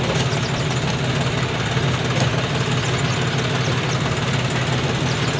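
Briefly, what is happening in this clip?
John Deere 5105 tractor's three-cylinder diesel engine running steadily as it works a seed drill through the soybean rows.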